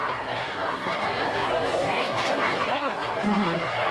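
A crowd of people talking and calling out at once: an overlapping babble of many voices, with no one speaker standing out.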